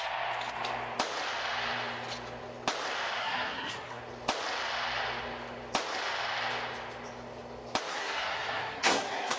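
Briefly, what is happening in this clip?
Springfield Armory M1A semi-automatic rifle firing .308 rounds.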